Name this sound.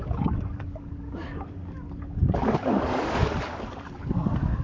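fish splashing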